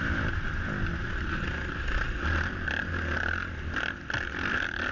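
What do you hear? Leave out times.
Motocross dirt bike engine running hard under race load, its pitch rising and falling with throttle, heard from a helmet-mounted camera with steady wind rush on the microphone. Scattered sharp knocks sound throughout.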